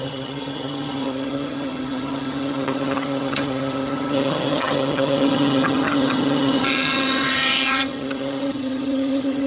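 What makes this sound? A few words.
jointer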